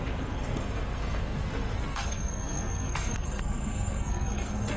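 Electric rail car running, heard from inside the passenger cabin: a steady low rumble, with two sharp knocks about two and three seconds in and a faint high whine over the second half.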